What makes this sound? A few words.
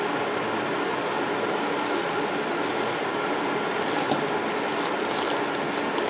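background noise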